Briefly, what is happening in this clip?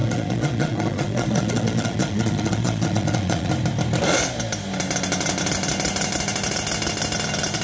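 Twin-cylinder two-stroke Mobylette moped engine running at a fast idle and revved hard several times.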